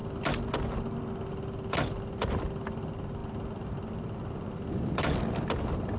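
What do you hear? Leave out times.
Cabin sound of a moving car: the engine and road noise make a steady low drone.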